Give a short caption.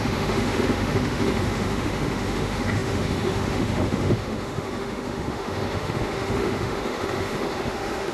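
Mahindra Yuvo 575 DI tractor's four-cylinder diesel engine running steadily under load as it pulls a tine cultivator through dry soil.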